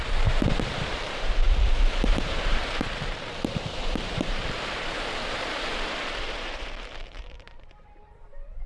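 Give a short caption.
Aerial fireworks bursting: an irregular run of sharp bangs over a constant crackling hiss.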